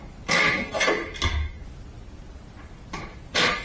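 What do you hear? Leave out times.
Irregular metal clanks and knocks, about eight of them, from tools and suspension parts being handled during front suspension removal on a Toyota KE20 Corolla.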